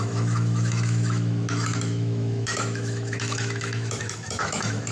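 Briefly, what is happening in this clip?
A metal spoon stirring a thin sauce of soy sauce, ketchup, cornflour and water in a bowl, with quick repeated clinks of the spoon against the bowl's sides.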